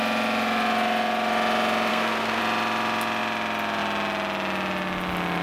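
Homemade model air raid siren with a single five-port rotor, belt-driven by an electric motor, sounding a steady, loud, many-toned siren note whose pitch sags slightly from about two and a half seconds in.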